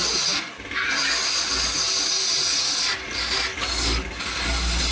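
Wood lathe turning a spinning wooden vase: a hand-held turning tool scraping and cutting the wood, a steady rasping noise over the low hum of the lathe motor. The cutting noise drops out briefly about half a second in and twice a little after two and a half seconds in, where the tool comes off the wood.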